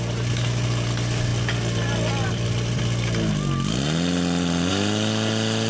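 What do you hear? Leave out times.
Portable fire pump's engine idling.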